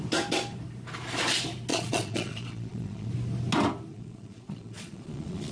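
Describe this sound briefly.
Metal steamer pot and lid clanking as they are handled, a scatter of sharp metallic clinks and knocks.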